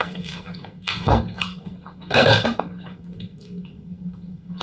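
Metal fork clinking and scraping on a ceramic plate while eating, with two louder clinks about a second apart near the middle.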